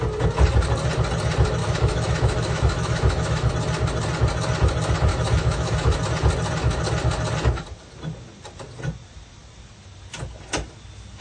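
Sewing machine stitching at a fast, even speed around an appliqué letter on a towel. It stops suddenly about two-thirds of the way through, followed by a couple of sharp clicks.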